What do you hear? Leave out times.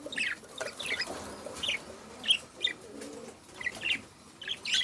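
A flock of budgerigars (budgies) chattering: a dense, irregular run of short, sharp chirps over a softer low warbling. This is the courtship chatter of breeding budgies.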